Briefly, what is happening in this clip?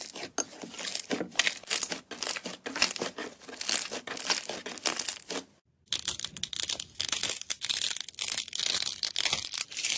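Slime being squeezed, pulled apart and pressed by hand, giving dense crackling, popping and soft tearing sounds, in several short takes separated by brief silent gaps.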